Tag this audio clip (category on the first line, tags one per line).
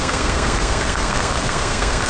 Soundscapes > Nature
drizzle
drizzling
drizzly
nature
Phone-recording
rain